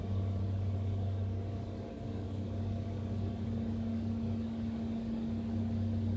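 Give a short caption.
Steady low hum of a running York variable-speed-drive screw chiller, made of two humming tones that now and then fade and come back.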